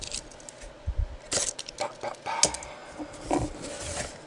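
Cardboard mystery box being handled and its sealed lid opened: scattered taps, scrapes and rustles of cardboard, with a few short squeaks in the middle.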